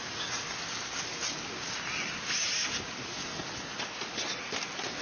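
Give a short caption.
Fast-forwarded scraping and crunching of hand digging in soil around a wooden fence post.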